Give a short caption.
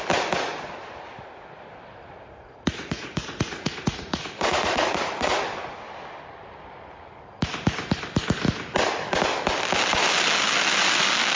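Brothers Fireworks 'Inside Job' multi-shot firework firing in volleys of rapid sharp pops as shots launch and burst, each volley trailing off in a fading crackle, with short lulls between.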